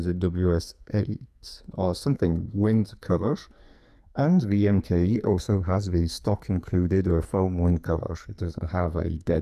Soundscapes > Other
Subject : Trying out my new microphone, the MKE600, along side a Rode NT5 so I can compare the pick-up pattern and such. Date YMD : 2025 June 27 and 28 Location : Albi 81000 Tarn Occitanie France. Hardware : Tascam FR-AV2 Sennheiser MKE-600 with stock windcover Left channel, Rode NT5 with WS8 windcover right channel. Weather : Processing : Trimmed and sliced. Added a 1000hz sinewave at cuts.
nature, field-recording, Tascam, Rode, hardware-testing, expedition, car, hypercardioid, noise